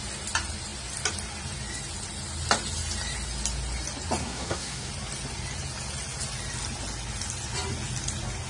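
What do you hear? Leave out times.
Onion pakoras in gram-flour batter deep-frying in hot oil in an aluminium kadhai: a steady sizzle, with occasional light clicks as a slotted metal spoon turns them against the pan.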